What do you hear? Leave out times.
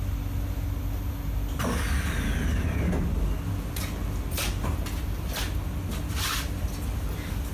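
Interior of a Kawasaki–CSR Sifang C151A metro train: steady running rumble with a constant hum as it slows into a station.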